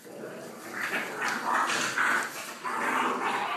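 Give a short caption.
Seven-week-old American pit bull puppies vocalizing as they play-fight.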